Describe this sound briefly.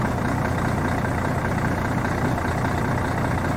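City transit bus idling, its engine giving a steady low hum that does not change.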